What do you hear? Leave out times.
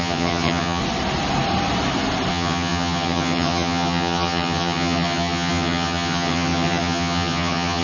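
Steady machinery hum from a mobile cremation furnace.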